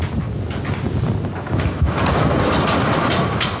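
Vertical sliding whiteboard panels rolling along their tracks with a low rumble, stopping with a knock about two seconds in. A marker then scratches across the whiteboard for the rest of the time.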